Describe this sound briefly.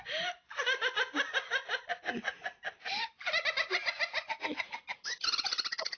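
High-pitched giggling laughter in two long stretches, each a fast run of short pulses.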